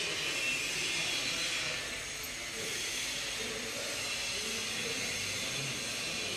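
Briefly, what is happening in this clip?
A steady hiss runs throughout, with indistinct voices faintly beneath it.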